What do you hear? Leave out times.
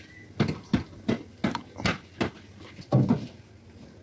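A cloth wiping down a tractor's plastic steering wheel and side mirror.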